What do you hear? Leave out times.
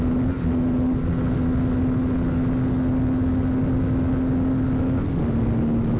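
Aprilia RS 457's parallel-twin engine running hard at full throttle near its top speed, a steady high-revving drone under loud wind rush on the helmet microphone.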